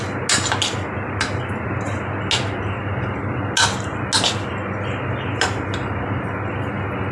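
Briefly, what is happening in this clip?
Steel spoon clicking and tapping against a bowl at irregular intervals while stirring boiled sweet corn kernels with butter, over a faint steady hum.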